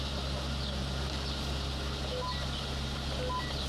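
Police radio with a steady low hum, sounding two short alert beeps that step up in three rising notes, the second set about a second after the first, in a pause between dispatch calls.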